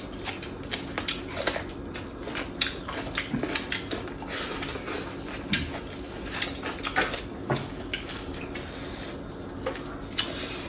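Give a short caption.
Eating a meal of dal and rice from a plate: scattered clinks and taps of dishes and utensils, with a few short mouth sounds, over a steady low hum.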